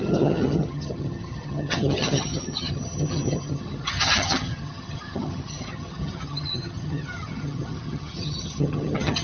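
Automated side-loader garbage truck working its cart arm: the diesel engine and hydraulics run steadily while the arm lifts and lowers a cart, with several clattering knocks of cart and arm and a short hiss about four seconds in.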